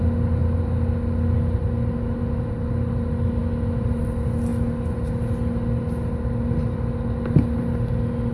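Steady low hum with a faint steady tone, and one short click about seven and a half seconds in.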